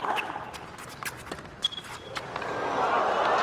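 Tennis rally on a hard court: sharp knocks of the ball being struck and bouncing, with a couple of short shoe squeaks, then crowd noise swelling over the last second or so as a player sprints in for a drop shot.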